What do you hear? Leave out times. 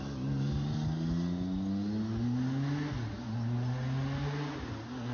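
BMW K1600GT's 1,649 cc transverse inline-six engine accelerating.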